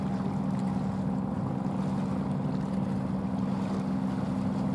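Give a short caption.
Steady low engine drone of a small coastal cargo ship passing close, over water rushing at its bow and wind on the microphone.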